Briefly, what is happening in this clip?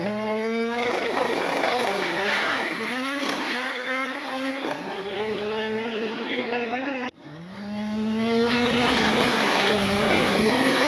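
Turbocharged Chevrolet Chevette drag car making a pass: the engine's pitch climbs again and again in steps as it shifts up through the gears.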